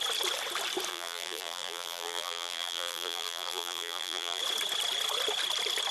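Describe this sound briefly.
Steady running-water sound, with a thin high steady tone over it.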